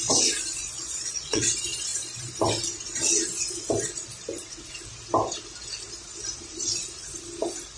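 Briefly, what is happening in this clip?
Wooden spoon stirring a thick tomato-paste mixture in a frying pan.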